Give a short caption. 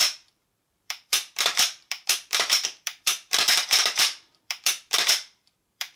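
Glock 17 pistol being handled and reassembled: a quick series of sharp clicks and clacks of the slide and polymer frame and their metal parts, in several bunches with short pauses between.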